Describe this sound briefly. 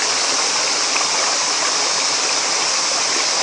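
Steady rush of stream water flowing through a narrow rock gorge, an even hiss-like wash that doesn't change.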